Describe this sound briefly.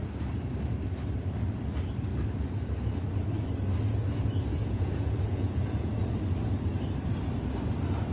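Freight cars of a mixed freight train (covered hoppers, tank cars, a boxcar) rolling steadily past: a continuous low rumble of steel wheels on rail.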